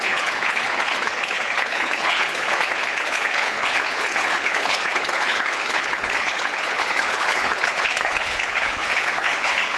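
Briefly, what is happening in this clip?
Audience applauding: many hands clapping in a steady, continuous ovation.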